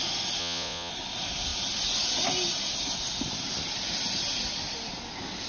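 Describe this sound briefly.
A 15-inch-gauge steam locomotive letting off steam.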